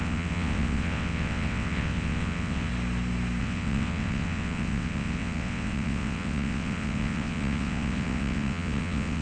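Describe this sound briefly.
Steady hiss and low electrical hum of an open air-to-ground radio voice channel, with nobody transmitting. The golf swing itself is not heard.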